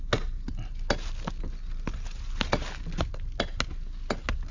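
Irregular dry clicks and crackles, about a dozen, as cassava stem cuttings are handled and pushed into dry, crumbly soil.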